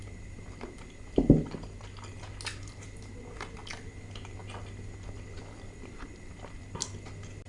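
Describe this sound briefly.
Close-up mouth sounds of a person biting and chewing pieces of chicken in curry, with wet smacks and small clicks over a steady low hum. Two dull thumps stand out.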